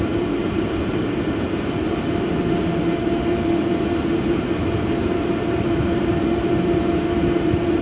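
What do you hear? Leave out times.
Dam gantry crane's electric hoist running steadily as it lowers a stoplog into its guides: a constant mechanical drone with a steady hum.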